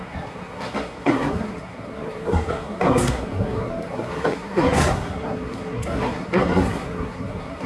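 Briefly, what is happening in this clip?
Inside the cabin of a JR East HB-E300 series hybrid railcar running at speed: a steady rumble from the train, with frequent irregular clacks from the wheels on the track.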